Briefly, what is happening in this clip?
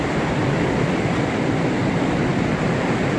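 Whitewater rushing steadily through a rocky river rapid, an even, unbroken wash of noise.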